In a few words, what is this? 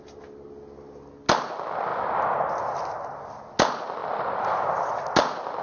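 handgun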